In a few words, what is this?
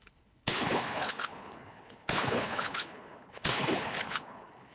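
shotgun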